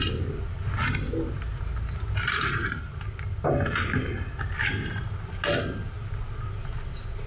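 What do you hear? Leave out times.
Bare hands squeezing and kneading shredded banana blossom in a metal tray.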